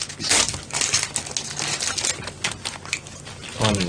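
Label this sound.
card pack wrapper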